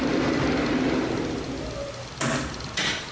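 A bathroom door sliding shut with a low rumble, then two sharp knocks about half a second apart as it meets the frame and latches.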